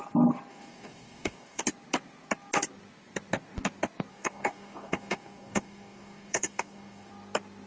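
Computer keyboard keys clicking in an irregular run of about twenty keystrokes as text is typed. A faint steady hum sits under the second half.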